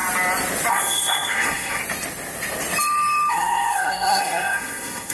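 Railway station public-address chime: three steady notes stepping down in pitch, about two and a half seconds in, which introduces a platform train announcement. Underneath is the continuous rumble of a freight train rolling past.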